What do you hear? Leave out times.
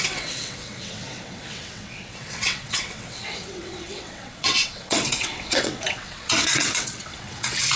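Stainless steel bowl and plate clinking as curry is served from the bowl onto a steel plate of rice. There are scattered sharp clinks.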